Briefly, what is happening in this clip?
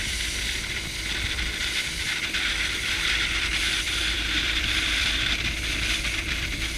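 Inflatable boat under way: a steady motor hum under the hiss of rushing water and wind along the hull.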